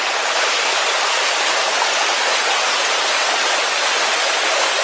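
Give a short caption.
Small stream water flowing over rocks: a steady, even rush of water.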